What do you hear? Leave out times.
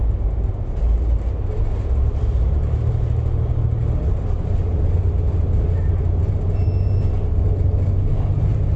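Alexander Dennis Enviro500 double-deck bus heard from inside while under way.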